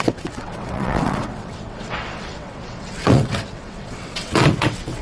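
Glued wooden blocks and one-handed bar clamps handled on a workbench. A few light clicks come at the start, a brief scrape follows about half a second in, then two sharp knocks come about three and four and a half seconds in.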